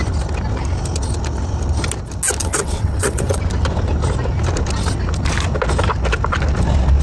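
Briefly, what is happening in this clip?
Hands working on the wiring inside an AC condenser's control panel: scattered small clicks, rattles and rustles of wires, terminals and plastic cable ties being handled, over a steady low rumble.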